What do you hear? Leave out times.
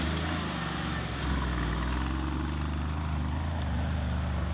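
Mercedes-Benz G500 4x4²'s twin-turbo V8 running at steady revs.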